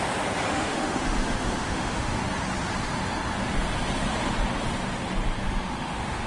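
Volvo XC90 T8 SUV driving at speed: a steady rush of tyre and wind noise, with a few low thuds.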